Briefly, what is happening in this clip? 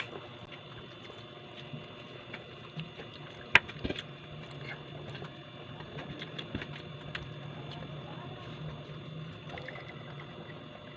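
A person eating.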